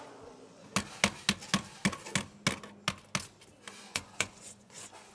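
Hammer striking the crimped, pleated top of a copper vent-pipe flashing sleeve, folding the pleats in: a steady run of sharp blows, about three a second, starting about half a second in.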